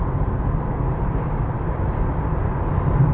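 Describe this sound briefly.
Steady low road rumble of a car driving through city streets.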